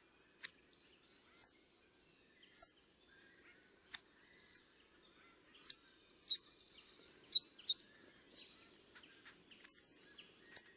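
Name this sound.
hawfinch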